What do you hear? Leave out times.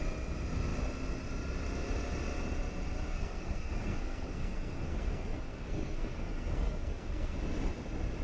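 Royal Enfield Super Meteor 650's parallel-twin engine running under way as the bike rides along.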